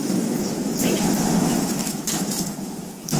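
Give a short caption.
Dwarf mongooses foraging close by, scratching and rustling in dry leaves and soil with scattered sharp clicks and knocks. Short high chirps come and go throughout.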